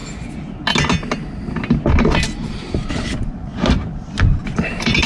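Metal clinks and clicks of a spark-plug wrench being fitted over a chainsaw's spark plug and turned to tighten it: several separate, irregular sharp clinks.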